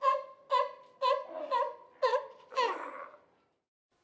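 A high-pitched voice laughing in six evenly spaced "ha"s, about two a second, the last one longer and falling in pitch.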